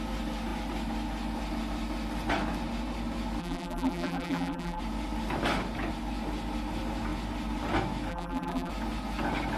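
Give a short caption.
Hitachi Zaxis 210F excavator's diesel engine running as it works.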